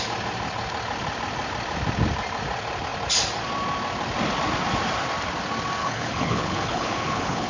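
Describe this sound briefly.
Autocar garbage truck with a Heil side-loader body.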